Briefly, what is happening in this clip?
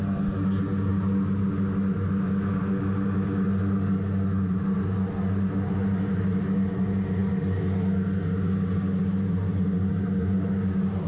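Short Skyvan's twin turboprop engines and propellers running steadily, a constant drone with a deep hum heard from inside the cabin.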